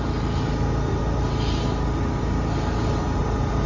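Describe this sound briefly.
Keihan 3000-series electric train standing at the platform, its onboard equipment humming steadily under a constant hiss.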